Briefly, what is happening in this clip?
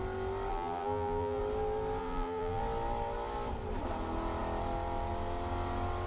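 Stinger Mustang race car's engine heard from inside the cockpit, pulling hard at full throttle and climbing in pitch.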